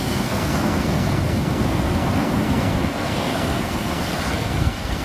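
Sea surf breaking and washing up a sandy beach: a steady rushing noise with a heavy low rumble underneath.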